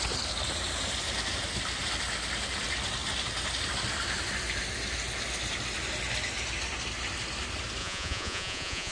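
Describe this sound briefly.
Hot tub's spillway waterfall splashing steadily into the spa, with the tub's jets running.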